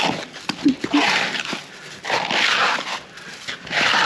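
A small hand shovel scraping snow off a paved path in repeated strokes, roughly one a second.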